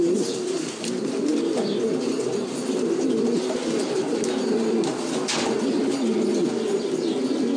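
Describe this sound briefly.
Several Laudino Sevillano pigeons cooing continuously, their low calls overlapping. A few sharp clicks stand out now and then.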